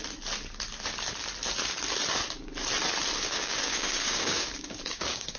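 Clear plastic film wrapped around a rolled fabric flag crinkling in irregular bursts as the package is handled and turned in the hands.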